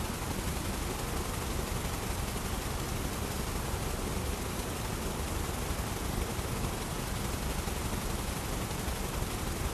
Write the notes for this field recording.
verschiedene wassergeräusche und verkehrsrauschen, etwas windpoppen, am nachmittag, soundmap nrw, project: social ambiences/ listen to the people - in & outdoor nearfield recordings